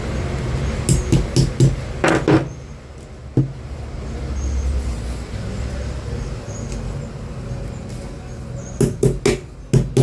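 Sharp metal taps on a desk fan motor's end cap held on a steel bar, as the retaining tabs over a newly fitted bushing are locked down. The taps come in two quick runs of several strikes, about half a second in and again near the end.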